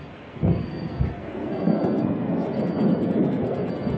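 Salvo of rockets launching: a sharp boom a little under a second in, a second smaller thud just after, then a continuous rough rumble of the rocket motors.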